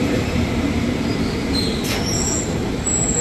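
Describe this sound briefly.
Ex-JR East 205 series electric commuter train moving slowly alongside a station platform, with a steady rumble of wheels on rail.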